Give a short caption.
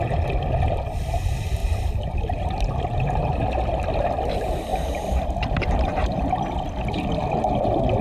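Scuba divers' exhaled bubbles from their regulators gurgling and rising underwater.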